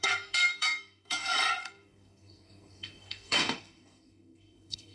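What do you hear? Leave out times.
A utensil scraping and clinking against a frying pan as cooked tomato sauce is scraped out into a plastic tub.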